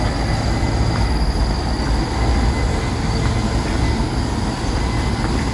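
Outdoor walking ambience: a steady low rumble, with thin, steady high-pitched insect tones above it and a few faint ticks.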